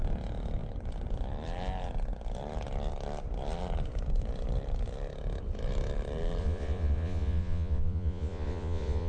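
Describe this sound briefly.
RC aerobatic plane's engine and propeller, the pitch rising and falling over and over as the throttle is worked through 3D flying.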